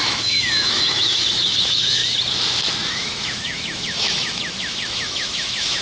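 Songbirds singing in open country: short falling whistles, then a quick run of about a dozen falling notes about halfway through, over a faint outdoor background.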